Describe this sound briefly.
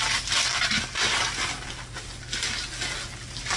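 Bubble wrap crinkling and rustling as a wrapped box is pulled out of it, in a few irregular crackles.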